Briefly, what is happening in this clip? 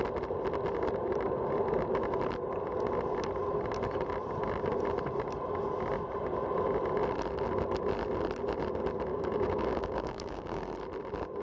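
Steady rush of wind over the microphone and tyre noise on asphalt during a fast road-bike descent.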